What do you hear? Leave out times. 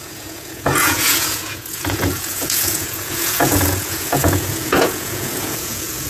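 Layered paratha frying on a hot iron tawa: oil and ghee sizzling while a metal spoon and flat spatula scrape and tap across the griddle.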